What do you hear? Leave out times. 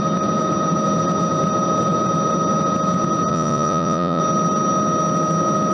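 Bell 206 JetRanger helicopter running, heard from inside the cabin: a steady turbine whine of several constant tones over a loud rotor and gearbox rumble.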